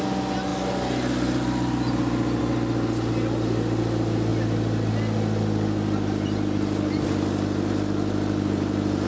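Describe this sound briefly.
Truck engine running steadily as it drives, heard from on board, its pitch shifting a few times as the truck changes speed.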